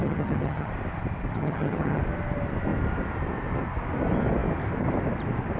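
Steady wind noise on the microphone over the faint, distant whine of a Dynam F4U Corsair electric RC model plane's motor as it comes in to land.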